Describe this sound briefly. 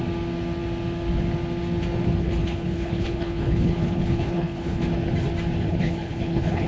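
Tractor-drawn ladder truck rolling, heard from inside its rear tiller cab.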